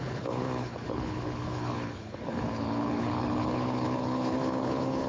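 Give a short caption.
Four-wheeler (ATV) engine running under way, holding a steady pitch for long stretches with brief changes of throttle.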